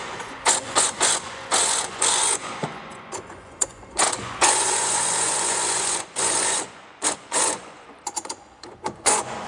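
Cordless driver with a 17 mm deep socket running in short trigger bursts, with one longer run of about a second and a half about four and a half seconds in, as it tightens the nuts clamping a seat-belt bracket to the golf cart's rear-seat frame.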